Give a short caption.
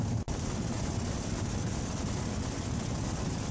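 Pulling tractor's several supercharged, methanol-fuelled Ford V8 engines running steadily together at a loud idle.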